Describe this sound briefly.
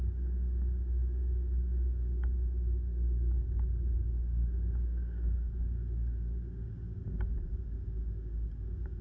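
A car's low engine and road rumble heard from inside the cabin while driving steadily.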